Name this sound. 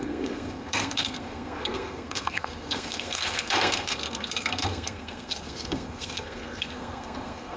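cage rattling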